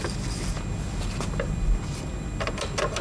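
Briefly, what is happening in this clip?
Handling of a push-button telephone: the handset is lifted and keys are pressed, giving a string of sharp clicks and knocks.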